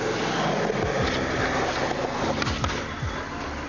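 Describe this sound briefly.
Skateboard wheels rolling steadily over a concrete skatepark surface, with a few sharp clacks from the board.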